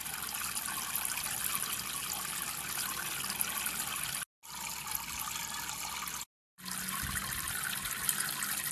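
Water from a mini submersible pump's spray bar falling in thin streams into a small plastic-tub pond, a steady trickling splash. The sound breaks off twice for a moment.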